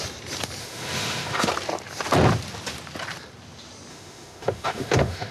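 Ford Bronco door being shut with one loud thunk about two seconds in. Lighter clunks and knocks come before and after it as the removable doors are put back on.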